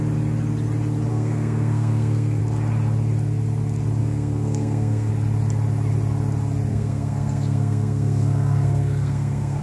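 Steady, low engine hum from a docked ship's machinery running at idle, a constant drone with no change in speed.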